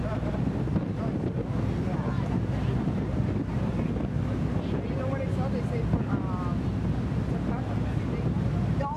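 Steady wind buffeting the microphone on a moving boat, over the low running of the boat's engine and the wash of lake water.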